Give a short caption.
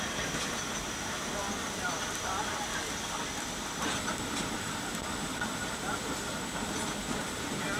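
Steady running noise of a train heard from aboard an open-sided passenger car.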